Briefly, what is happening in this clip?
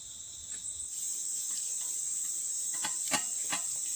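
Insects chirring steadily at a high pitch.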